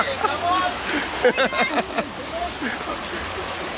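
Voices of several nearby people talking in a crowded market aisle, over a steady background hiss.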